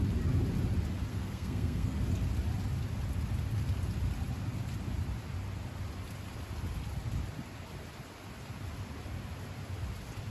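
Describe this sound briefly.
Heavy rain pouring down in a steady hiss.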